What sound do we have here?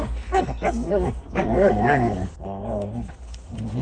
Sound effects > Animals
Malinois Dog Sounds
Malinois Belgian Shepherd dog groaning and moaning and making other sounds while picking up chunks of tree trunks. Collage from multiple iPhone 15 Pro videos. Extracted and uploaded with permission using Audacity. The Audacity Labels txt (actually tsv) for the cut points is: 0.000000 0.741723 0.741723 2.049478 2.049478 2.766893 2.766893 4.752766 4.752766 5.227438 5.227438 6.398889 6.398889 9.395465 9.395465 16.328435 16.328435 17.224671 17.224671 18.269592 18.269592 22.325488 22.325488 23.767937 23.767937 25.180635 25.180635 26.158299 Except something doesn't quite work with copying or displaying the tabs.
bark, barking, complaining, fuss, groan, grumbling, moan